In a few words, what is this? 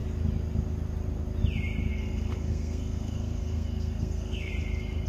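bird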